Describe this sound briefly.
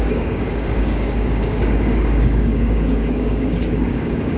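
CNR CKD8H diesel-electric locomotive and its passenger coaches arriving at a station.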